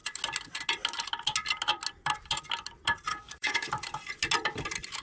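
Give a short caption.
A wrench tightening the bolts of a clutch fan: a steady run of quick metallic clicks and clinks.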